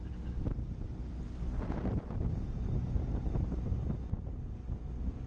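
Inflatable dinghy's outboard motor running at speed, with wind buffeting the microphone and water rushing and splashing along the hull, a bigger splash of spray about one and a half seconds in.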